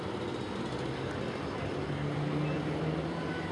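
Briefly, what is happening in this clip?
Car engines running steadily, their pitch drifting slightly, with faint voices in the background.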